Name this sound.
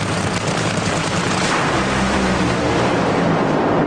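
dragster engine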